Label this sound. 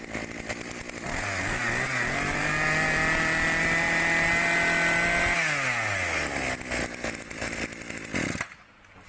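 brush cutter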